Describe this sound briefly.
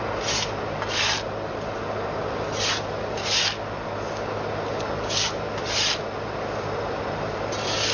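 Bobcat skid steer engine running steadily.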